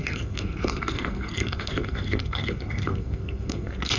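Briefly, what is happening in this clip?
Cats biting and chewing dried salmon jerky (sake toba) held in a hand. Irregular crunches of the hard dried fish come in a few spells of gnawing.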